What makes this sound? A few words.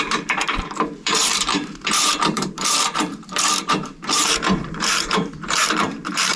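ratchet wrench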